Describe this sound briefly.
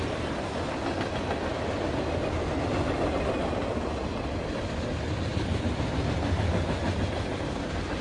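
Freight cars of a passing freight train (covered hoppers, tank cars, boxcars and gondolas) rolling by on the rails.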